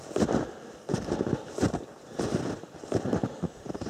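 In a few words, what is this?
footsteps in snow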